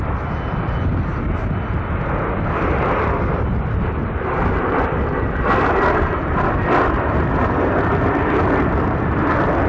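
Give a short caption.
Qantas Airbus A380's four Rolls-Royce Trent 900 jet engines at takeoff thrust as it climbs away.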